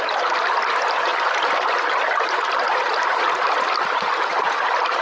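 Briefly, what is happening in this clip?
Shallow stream flowing over rocks.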